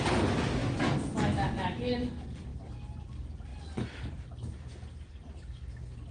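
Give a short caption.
Stainless steel floor pan of a cat cage sliding along its metal runners.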